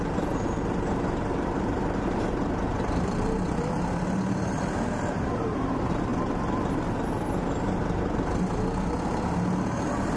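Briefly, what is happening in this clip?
Inside a 1996 Nova Bus RTS-06 under way: its Detroit Diesel Series 50 four-cylinder diesel and Allison VR-731 automatic transmission running steadily.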